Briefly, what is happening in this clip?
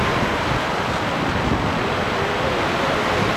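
Steady rush of wind over a model airplane's onboard camera microphone in flight, with a faint wavering whine from the plane's motor.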